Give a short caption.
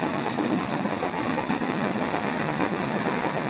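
A KRL commuter electric train passes close by at speed.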